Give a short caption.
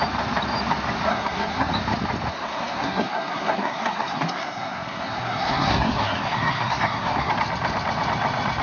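Shantui DH17C2 bulldozer's diesel engine running steadily as the dozer works sand.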